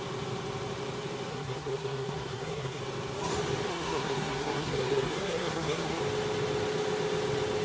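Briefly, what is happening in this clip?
Hyundai Wia L150A CNC lathe running: a steady machine hum with a held whine.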